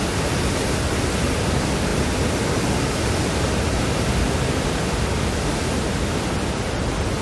Soundscapes > Nature
Sea breaking on shore early evening Escarpa Madeira November 2024
Sea breaking on shore early evening Escarpa Madeira - recorded on iPhone SE
Beach, Evening, Madeira, Ocean, Waves